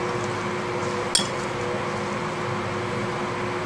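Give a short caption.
Glass Erlenmeyer flask being swirled beneath a burette, giving a few scattered sharp clinks and taps of glass.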